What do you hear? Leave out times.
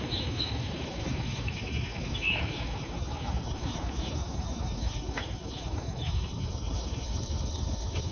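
A steady, high-pitched insect buzz from the trees, pulsing without a break.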